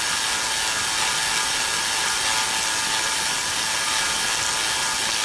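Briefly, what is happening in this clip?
Homemade lathe running as a milling machine, its chuck-held end mill cutting into a steel block on the cross slide: a steady scraping cutting noise over a steady whine.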